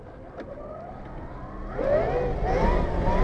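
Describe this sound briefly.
MotoFlow K3000 electric dirt bike's motor whining as it pulls away in first gear.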